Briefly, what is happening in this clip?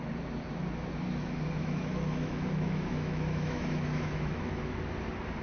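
City street traffic noise.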